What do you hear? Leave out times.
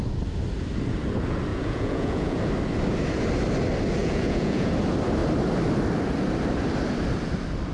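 Surf breaking and washing up the beach, with wind buffeting the microphone in a steady low rumble.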